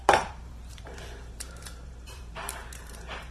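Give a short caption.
Balut eggshell being cracked and peeled by hand: a scatter of small cracks and clicks.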